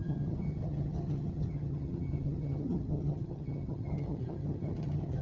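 Running noise inside a Nishitetsu 5000 series electric train: a steady rumble of the wheels on the rails, with a few brief, faint squeals.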